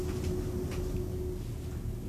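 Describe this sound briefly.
Low steady rumble of room tone.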